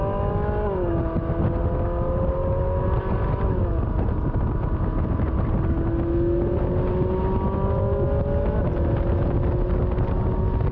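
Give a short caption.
Ferrari 458 Spider's naturally aspirated V8 accelerating through the gears: its pitch climbs in each gear and drops at each upshift.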